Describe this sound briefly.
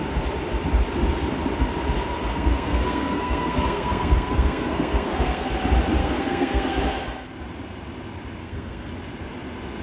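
PKP Intercity ED161 electric multiple unit moving through the station: wheel and rail rumble with a motor whine that slowly rises in pitch, growing louder towards its peak.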